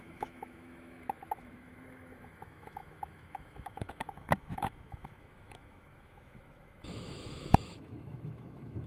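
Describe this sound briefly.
Muffled underwater sound heard through a camera's waterproof housing on a scuba dive: many scattered sharp clicks and taps.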